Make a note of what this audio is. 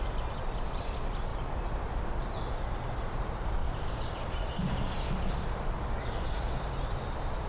Soundscapes > Urban
Recorded 15:06 24/12/25 In this ambience are mainly tuis and chaffinches, but also greenfinches, silvereyes, fantails etc. There’s some distant traffic and a playground where some drum sound comes from throughout the recording. Also two dog walkers, and a bit of wind in the middle. Zoom H5 recorder, track length cut otherwise unedited.